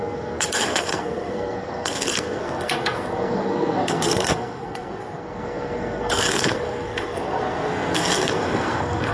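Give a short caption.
Stick-welding arc crackling on a small steel pipe joint.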